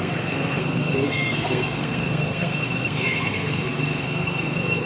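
Insects droning with a steady high-pitched tone. A short call that drops in pitch cuts across it about every two seconds, near the start, around the middle and at the end, over a low steady hum.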